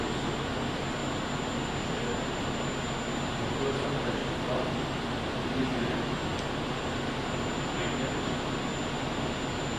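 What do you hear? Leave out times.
Steady hum and hiss of running medical equipment in a laser eye-surgery room, even and unchanging, with a faint steady high-pitched whine on top.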